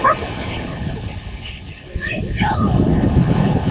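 Indistinct distant voices, with a few short calls near the start and again about halfway, over a low rumble of wind and surf that grows louder in the second half.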